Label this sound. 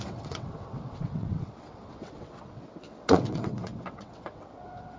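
log splitter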